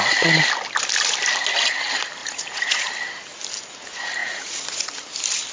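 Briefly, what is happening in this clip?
A hooked small featherback (putak) splashing and thrashing at the surface of a pond as it is reeled in, in short irregular bursts.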